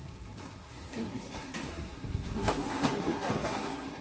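Vertical form-fill-seal packaging machine running with a steady low hum; from about a second in, a rushing pour of product dropping from the multihead weigher down the forming tube into the bag builds up, loudest near the end, with a few sharp knocks.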